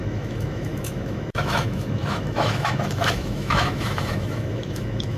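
Crusty baked oat-bread rolls handled by hand and set down in a pan, making a short run of crackling and rustling about one and a half seconds in, loudest near the middle. A faint low hum runs underneath.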